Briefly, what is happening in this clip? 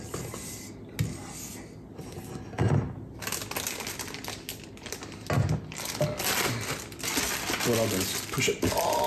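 A spatula scraping and knocking against a stainless steel mixing bowl while cream cheese icing is scraped into a plastic bag, with the bag crinkling. A few sharp knocks stand out.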